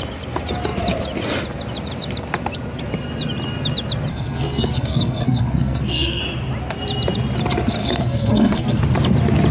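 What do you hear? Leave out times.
Day-old chicks peeping continuously.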